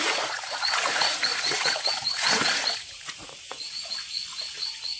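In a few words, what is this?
frog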